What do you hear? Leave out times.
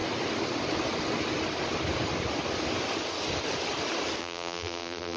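Heavy rain falling, a steady dense rush of rain with a low, uneven rumble beneath it.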